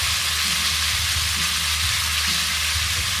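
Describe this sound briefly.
Food sizzling as it is sautéed and stirred in a hot pan, a steady hiss.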